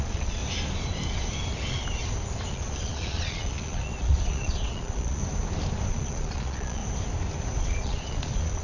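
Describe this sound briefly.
Rainforest ambience: a steady high insect drone under several bird calls.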